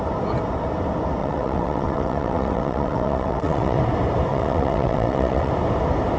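Steady rumble of road and engine noise inside a car's cabin while driving.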